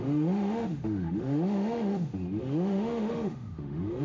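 Big-tire side-by-side UTV engine revved hard over and over, its pitch rising and falling about once a second, as the machine sits stuck in thick mud with its tires spinning. The revving eases off about three and a half seconds in.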